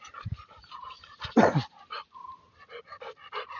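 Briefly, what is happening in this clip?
A Labrador retriever panting in quick, even breaths.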